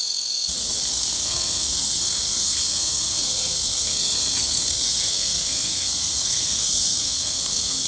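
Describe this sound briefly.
A dense chorus of cicadas buzzing in the trees: a loud, steady, shrill drone with no break.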